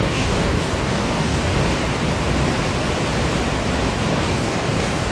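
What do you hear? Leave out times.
Waterfall: a heavy flow of water plunging over a cliff lip into a pool, a steady, unbroken rushing with no change in level.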